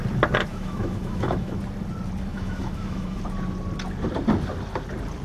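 Steady low hum of a small fishing boat's engine running, with a few light knocks and clicks of gear being handled on the deck.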